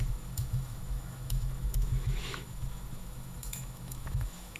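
Computer keyboard keys and mouse buttons clicking: about eight separate, irregularly spaced clicks over a low background hum.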